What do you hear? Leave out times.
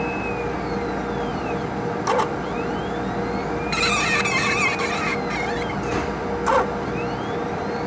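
HPLC sample pump running with a steady hum and squeaking in high squeals that rise and fall in pitch, two of them louder and hissier.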